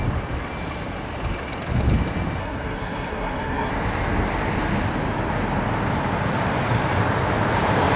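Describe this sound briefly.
Diesel trains passing close by: a pair of Class 37 locomotives with English Electric V12 engines hauling tank wagons, and a Class 158 diesel multiple unit.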